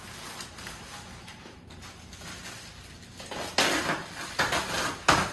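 Plastic bubble-wrap packaging crinkling and rustling as it is gripped and pulled, with louder crackling bursts in the second half.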